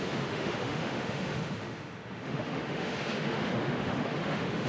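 Steady rushing outdoor noise that swells and fades a little, with a short dip about one and a half seconds in.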